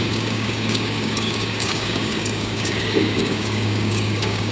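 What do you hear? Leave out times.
Distant DD51 diesel-hydraulic locomotive running as it approaches slowly, heard as a steady low drone.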